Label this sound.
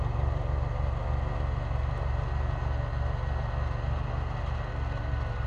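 engine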